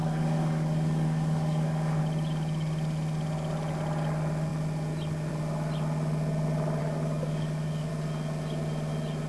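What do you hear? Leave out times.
Steady low hum of a vehicle engine running at low speed.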